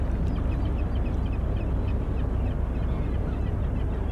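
Birds calling in many short, high chirps over a steady low rumble.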